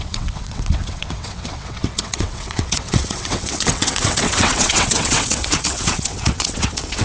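Hoofbeats of a ridden horse moving on sand arena footing. They grow louder as the horse passes close, about halfway through, then fade as it moves away.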